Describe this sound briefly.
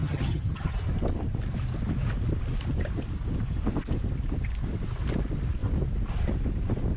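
Steady, loud wind buffeting the microphone on a small open boat at sea, with waves lapping against the hull.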